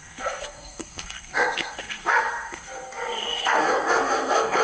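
A dog barking in short bursts, then a longer run of barks near the end.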